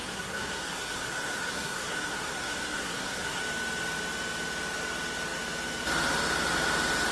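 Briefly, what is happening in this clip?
LS compact tractor's diesel engine running steadily while carrying a full loader bucket of gravel, with a steady high whine over the engine.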